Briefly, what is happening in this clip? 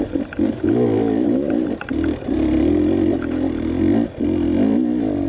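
Off-road dirt bike engine under hard riding, its pitch rising and falling over and over with short drops as the throttle is chopped and reopened, with scattered clattering knocks.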